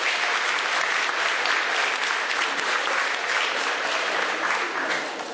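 Audience applauding, the clapping fading near the end.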